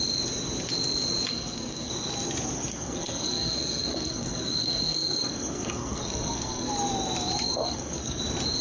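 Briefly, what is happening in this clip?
Night insects chirping.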